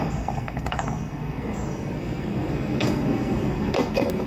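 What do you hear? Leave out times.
Scattered metallic clicks and clinks of a socket extension and old spark plugs being handled as the plugs are drawn out of the engine and set down, over a steady low hum.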